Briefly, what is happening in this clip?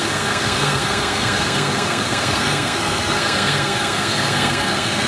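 LPKF Protomat S62 PCB milling machine drilling holes with a 0.6 mm drill: a steady machine noise.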